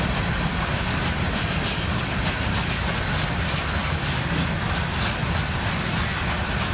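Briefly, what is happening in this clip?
Freight cars of a mixed freight train rolling past: a steady heavy rumble of steel wheels on rail with rapid clicking as the wheels cross rail joints, and a faint high wheel squeal.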